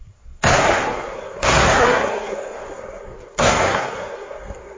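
Three single shots from an M4 rifle, the first two about a second apart and the third two seconds later, each followed by a long echo that dies away.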